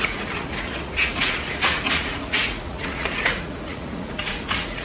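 Plastic trigger spray bottle misting a plant's leaves: a series of short hissing spritzes in quick succession, then a pause of about a second before two more near the end.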